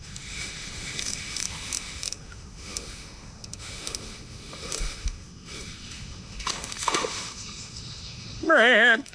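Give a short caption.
Shallow creek water sloshing and splashing.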